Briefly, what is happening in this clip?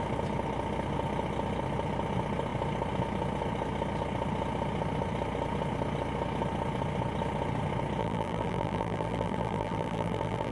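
Detroit Diesel Series 60 six-cylinder diesel of a 2001 MCI D4000 coach running steadily at an unchanging pitch, heard from inside the bus, with a steady whine over the engine note.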